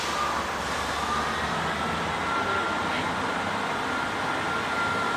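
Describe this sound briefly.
Class 158 diesel multiple unit pulling out and running past, its diesel engines and transmission giving a steady whine over a low drone, growing louder.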